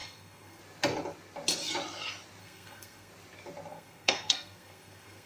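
A metal slotted spoon knocking and scraping against the side of an aluminium kadai while gulab jamun are turned in frying oil: a handful of sharp clinks, two of them close together near the end.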